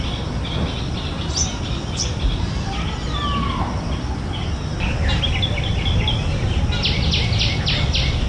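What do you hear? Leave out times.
Several birds calling.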